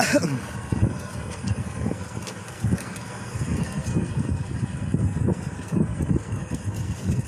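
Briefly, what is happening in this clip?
Continuous rumble of wind on the microphone and road noise while riding a bicycle, with traffic going by.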